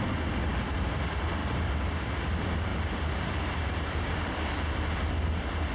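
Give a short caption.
Sea water rushing and churning along a ferry's hull in rough storm swell, with wind buffeting the microphone.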